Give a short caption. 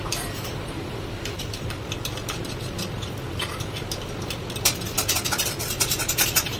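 A small spoon clinking and scraping against stainless steel bowls as chopped vegetables are spooned into a mixing bowl.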